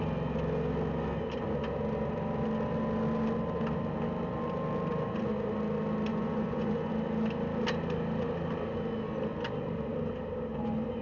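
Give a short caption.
Race car engine heard from inside the cockpit, pulling hard at full throttle out of a corner and up a long straight, its pitch climbing and dropping back at each upshift. Occasional sharp clicks and rattles from the car's body.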